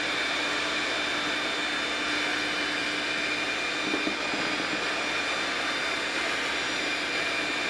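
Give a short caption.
Electric hand mixer running steadily at one speed, its motor whirring as the beaters whisk a thin egg-and-sugar cake batter.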